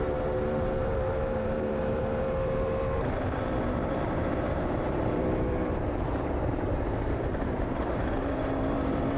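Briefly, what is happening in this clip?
Lambretta scooter's two-stroke engine running under way, its pitch climbing and dropping several times with the throttle, over a steady rush of wind and road noise.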